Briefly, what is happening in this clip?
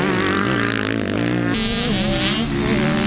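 Dirt bike engines revving on a motocross track, the pitch rising and falling over and over with throttle changes, over a steadier engine drone.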